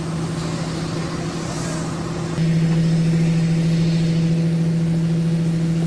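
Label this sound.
ship engine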